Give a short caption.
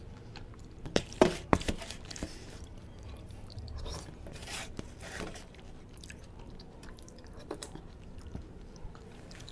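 Close-miked chewing and wet mouth sounds of a person eating potato curry and chickpea curry, with many short clicks of the mouth and spoon.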